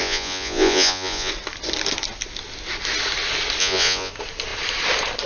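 Diamond painting canvas being unrolled by hand, its clear plastic protective film crinkling with irregular crackles.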